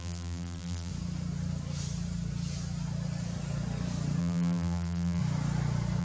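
Steady low background rumble, slightly louder around the middle, with a few faint short rustles.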